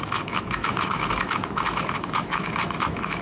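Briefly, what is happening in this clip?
A 2x2 Rubik's cube's plastic layers being turned rapidly by hand in a speed solve.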